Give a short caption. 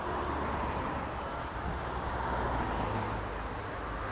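Race convoy cars driving past along the road, a steady low engine rumble with tyre noise.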